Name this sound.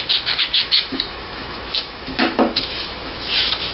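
scissors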